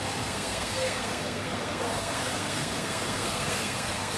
Southampton Airport, Eastleigh District, UK - 051 Departure lounge